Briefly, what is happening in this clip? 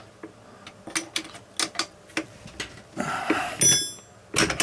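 Irregular metal clicks and clacks from a Simson M500 four-speed engine's gearbox being shifted through the gears by hand with the engine stopped, dry and unoiled, so the gears go in a little notchily.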